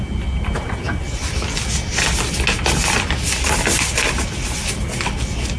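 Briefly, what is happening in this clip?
Paper banknotes being handled and folded: faint, irregular rustling and crinkling in short bursts.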